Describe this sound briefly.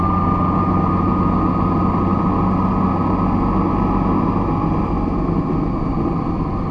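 A vehicle engine running steadily, with a whine that slowly rises and falls in pitch.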